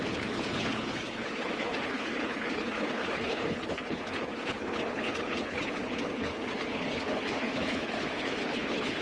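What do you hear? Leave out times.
OO gauge model trains running on the layout: a continuous rattle and clicking of small wheels over the track, with a steady hum underneath.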